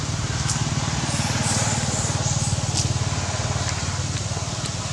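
An engine running steadily, a low even rumble with a fast regular pulse, with a few faint ticks over it.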